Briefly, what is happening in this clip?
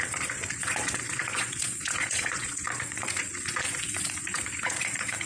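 Egg-dipped chicken and potato cutlets sizzling in hot oil in a frying pan, a continuous crackle with many sharp pops as more cutlets are laid in.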